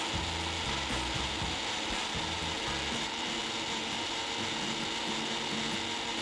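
Electric mixer grinder (mixie) running steadily at full speed, its small stainless-steel jar grinding roasted spices, dried chillies, tamarind and a little water into a wet masala paste.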